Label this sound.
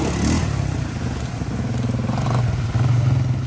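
ATV engine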